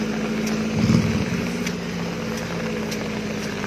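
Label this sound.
car engine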